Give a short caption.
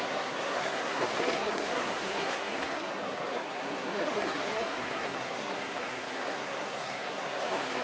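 Surf in a rough ocean inlet: a steady wash of breaking waves and rushing water that swells and eases slowly.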